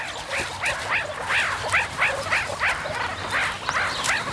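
Meerkat pups giving a rapid series of short, high chirps, each rising and falling, about three a second: the begging calls pups make while following a foraging adult.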